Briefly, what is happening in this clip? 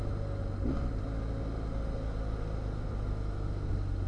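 BMW F800GS parallel-twin engine heard from on board while riding, its revs rising and falling through the bends.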